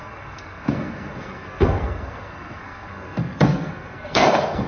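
About five sharp knocks and thuds of a hard cricket ball: the ball bouncing on the artificial-turf matting and being struck by the cricket bat. The loudest knock comes near the end and rings on in the hall.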